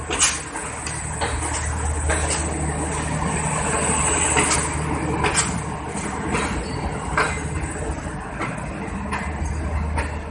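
Passenger coaches of a departing train rolling past, with the wheels clacking over rail joints roughly once a second over a steady low rumble.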